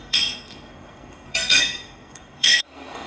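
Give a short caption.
A metal spoon clinking against a plate, about five sharp strikes each with a short ring.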